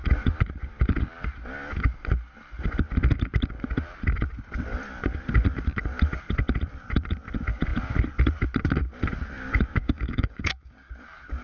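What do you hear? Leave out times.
A bike ridden fast over a rocky dirt trail: a constant jumble of knocks, jolts and rattles as it bounces over stones, under a steady rushing noise.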